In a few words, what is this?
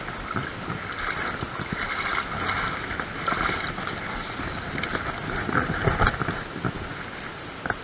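river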